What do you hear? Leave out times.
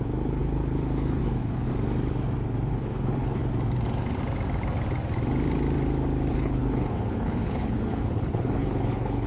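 Quad bike engine running while riding over sand, its pitch rising and falling with the throttle.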